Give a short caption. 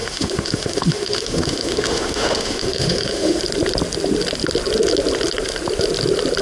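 Underwater ambience heard through the camera: muffled water movement and bubbling, with a constant scatter of sharp little clicks.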